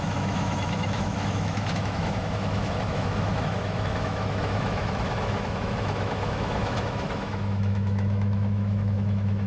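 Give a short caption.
John Deere S670i combine harvester with its six-cylinder 9-litre PowerTech PSX diesel, running steadily while harvesting rice: a constant low engine drone under a hiss.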